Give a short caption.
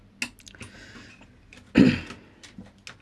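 Plastic clicks, snaps and rattles of an AC remote control's case being taken apart by hand, its shell prised open and the circuit board worked loose.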